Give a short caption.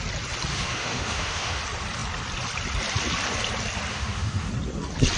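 Small waves lapping onto a sandy shore, with wind buffeting the microphone.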